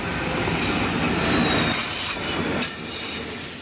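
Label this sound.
train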